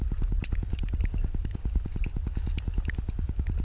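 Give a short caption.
Steady low rumble of wind buffeting an action camera's microphone, with hiss and scattered small crackles of skis sliding over fresh snow.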